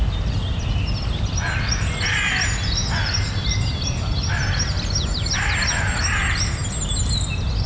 Berlin, Friedhof Lilienthalstr. - Easter morning cemetery ambience
Easter morning cemetery atmosphere on Friedhof Lilienthalstr., Berlin. Crows, ravens, tits and finches and a lot of other birds, church bells, people, dogs, aircraft and some strange clicks and pops, probably because the microphones are just lying around with not much care taken, moved by a gentle wind
(Tascma DR-100 MKIII, Primo EM272)
Deutschland, 18 April 2022, 09:45